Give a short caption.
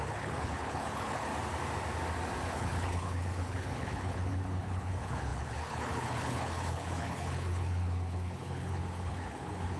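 KiHa 187 series diesel railcar train pulling out along the platform, its diesel engines working hard under acceleration with a deep drone.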